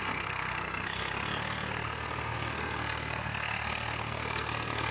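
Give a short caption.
Swaraj 855 FE tractor's three-cylinder diesel engine running steadily under load while tilling dry soil.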